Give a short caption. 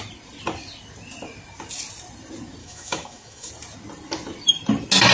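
Scattered clicks and clinks of hand tools, screws and plastic light covers being worked loose from a camper's aluminium siding.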